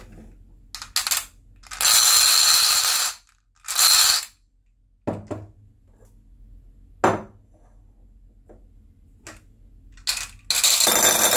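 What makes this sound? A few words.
marbles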